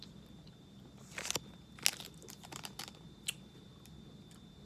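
A person chewing firm, stiff gummy fruit snacks: scattered soft mouth clicks and smacks.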